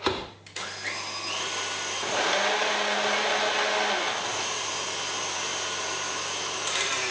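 Electric stand mixer whipping cream with its wire whisk: after a sharp click, the motor starts about half a second in with a rising whine, runs steadily, then slows and stops near the end.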